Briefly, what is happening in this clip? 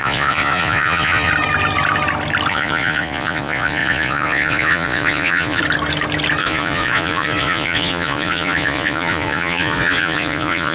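Water trickling and splashing steadily into an aquarium, over a steady low hum.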